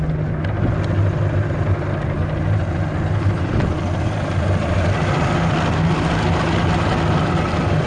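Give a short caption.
Freshly remanufactured Mercury 135 hp V6 two-stroke outboard running the boat under way during break-in, over the rush of water and wind.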